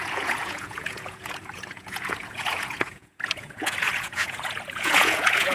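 Water splashing and trickling, with scattered small knocks; the sound drops out briefly about halfway through.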